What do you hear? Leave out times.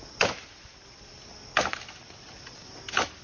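Wood being chopped with a blade.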